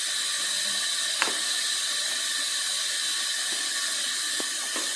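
Steady hiss with one sharp click about one and a half seconds in: a stand fan's speed push button pressed to switch on its newly fitted motor.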